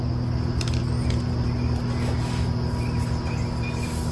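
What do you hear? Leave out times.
Steady outdoor drone of insects with a low steady hum underneath, and faint light pattering of dry rub sprinkled by hand onto a raw pork butt.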